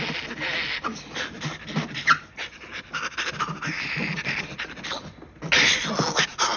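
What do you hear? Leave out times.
Horror film soundtrack: frantic, rapid panting and snarling sounds with scrapes and knocks, as the wooden fetish doll trapped in a suitcase pushes its knife blade up through the lid.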